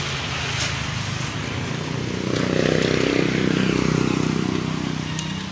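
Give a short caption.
Road traffic passing close by: vehicles drive past one after another.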